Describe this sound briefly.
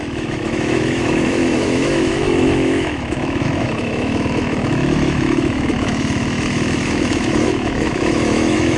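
Off-road dirt bike engine running hard on a trail ride, its pitch rising and falling constantly with the throttle.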